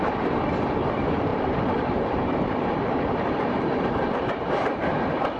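Loud, steady rushing noise of the Poorva Express at speed as it passes a MEMU train close on the next track, heard at an open coach doorway. Wheels clatter over rail joints in a run of clicks near the end.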